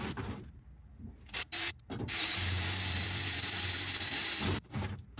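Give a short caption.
Power drill running in four separate bursts.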